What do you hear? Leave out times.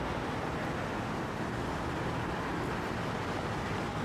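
Steady distant road-traffic noise, a low rumble with a hiss and no distinct events.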